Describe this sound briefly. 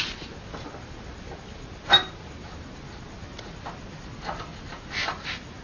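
Steel die plate and fittings of a pellet mill being handled by hand.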